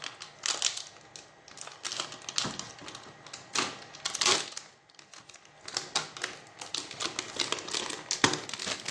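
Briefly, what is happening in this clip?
Thin clear plastic packing film crinkling as it is handled around boxes, in irregular bursts with short quiet pauses.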